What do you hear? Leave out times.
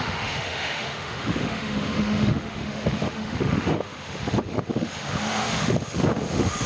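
Binter Canarias ATR 72-500 twin turboprop on low approach, passing close overhead.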